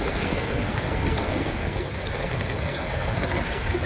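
A river running, a steady even rush of water.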